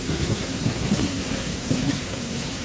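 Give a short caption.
Supercharged 1.6-litre four-cylinder of a 2006 Mini Cooper S JCW race car, heard from inside the cabin: running at low revs through a slow corner.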